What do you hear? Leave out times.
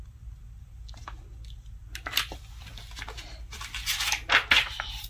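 Paper pages of a hardcover picture book being turned and handled.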